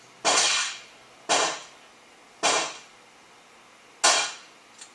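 Four shots from a Ruger Super Single Six single-action .22 LR revolver, each a sharp crack with a short echo, spaced about one to one and a half seconds apart. A faint click follows near the end.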